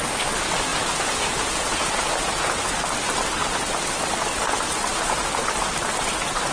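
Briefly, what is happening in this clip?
Steady rain on window glass: a dense, even patter of drops with no letting up.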